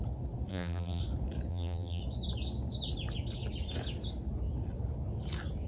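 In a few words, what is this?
chewing toast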